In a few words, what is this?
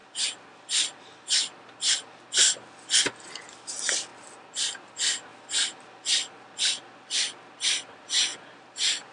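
blowing through straw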